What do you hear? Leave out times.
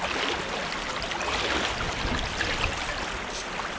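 Small waves of a calm sea washing up over sand at the water's edge and draining back, close to the microphone.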